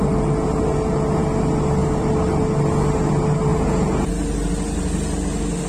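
Loud, steady drone of a ship's engines, with a constant hum over a dense low rumble. About four seconds in it cuts abruptly to a different steady engine drone.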